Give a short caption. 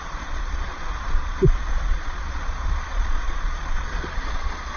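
Waterfall of falling water rushing steadily, an even hiss, with uneven low rumbling bumps on the microphone.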